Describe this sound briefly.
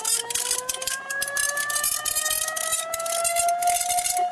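Rodin-coil double-pulse motor spinning a steel ball inside a plastic tube, with a fast rattling clatter.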